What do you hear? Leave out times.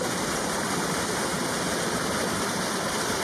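Small waterfall: creek water pouring down a narrow rock chute in a steady rushing splash, growing gradually louder.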